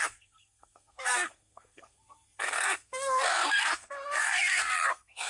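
Village chickens squawking and clucking in about half a dozen loud bursts of calls with short quiet gaps between them.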